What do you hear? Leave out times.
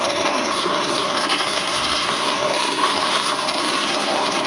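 Motor-driven wooden corn sheller running steadily.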